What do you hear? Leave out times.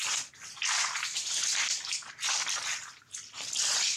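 Dry leaf litter crackling and rustling in many short, irregular bursts as macaques move and shift about on it.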